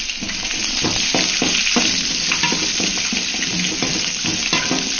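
Shallots, garlic, ginger and fennel seeds sizzling in oil in a metal pan, with a steady high hiss. A metal spoon stirs them, scraping and knocking against the pan many times.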